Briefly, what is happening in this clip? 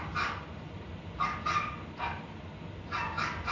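Dog barking: short barks in quick runs of two to four, repeated throughout.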